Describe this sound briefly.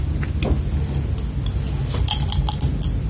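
Potato chip bitten and chewed.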